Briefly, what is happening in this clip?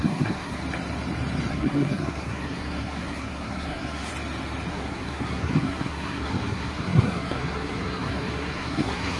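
Heavy diesel machinery at an earthworks site, such as a dump truck and loader, running steadily.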